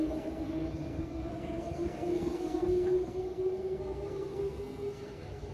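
Transperth A-series electric multiple unit accelerating, its motor whine rising steadily in pitch over a low rumble of wheels on rail. The sound eases a little near the end.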